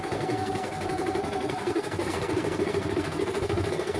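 CNY E900 computerized embroidery machine stitching a design: a rapid, continuous needle-and-hoop clatter, sped up to double speed.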